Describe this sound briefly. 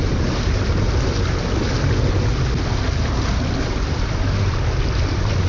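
Century Resorter inboard runabout under way at speed: a steady low engine drone over the rush of the wake and wind.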